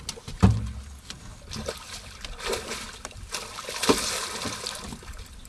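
A big hooked fish being played up to an aluminium boat: water splashing at the surface beside the hull, loudest in the middle, with a few sharp knocks on the boat, the hardest about half a second in.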